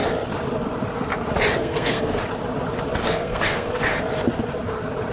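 Tubewell pump motor running with a steady hum while water gushes from its outlet pipe into a concrete tank, with irregular short splashing hisses.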